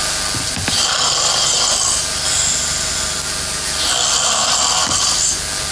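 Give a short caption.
A sleeping man snoring through an open mouth.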